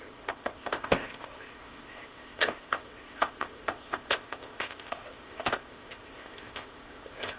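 Light, sharp clicks and taps at an irregular pace, sometimes several in quick succession and sometimes a second or more apart.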